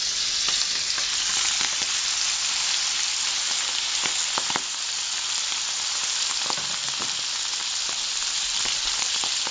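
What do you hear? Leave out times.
Pheasant breast fillets sizzling steadily as they fry in hot olive oil and butter in a pan, with a few short clicks.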